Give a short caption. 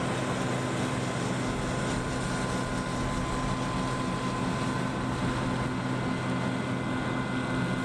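John Deere 9550 combine's 220-horsepower diesel engine and threshing machinery running steadily under load while harvesting swathed rye, a constant drone with several steady high tones over it.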